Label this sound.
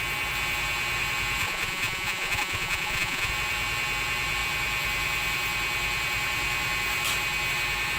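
electrical hum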